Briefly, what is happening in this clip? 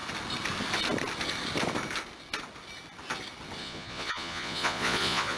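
Handling noise from a handheld camera, with rubbing, knocks and footsteps as the walker moves along a bridge walkway, over steady outdoor city noise.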